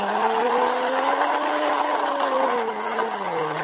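A person imitating an engine with their voice, a rough buzzing "brrr" drone, for a toy vehicle being driven along. Its pitch rises over the first second or so, holds, and drops near the end.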